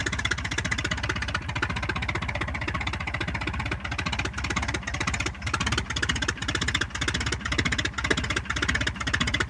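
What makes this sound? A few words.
aircraft engine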